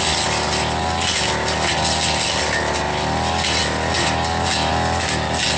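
Backpack brush cutter running at working speed, its engine pitch wavering up and down as the throttle is worked. Frequent sharp clicks and ticks come from the cutting head striking grass stems and twigs while it clears undergrowth.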